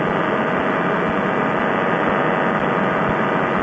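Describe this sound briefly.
Paramotor engine and propeller droning steadily in flight.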